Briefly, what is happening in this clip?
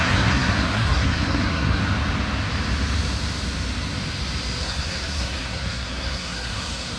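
Boeing 777's twin jet engines spooling up with a rising whine.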